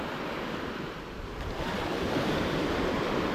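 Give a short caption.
Sea waves washing up on a beach.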